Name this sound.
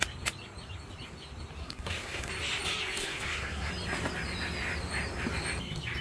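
bird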